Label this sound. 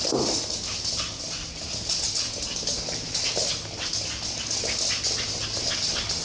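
puppy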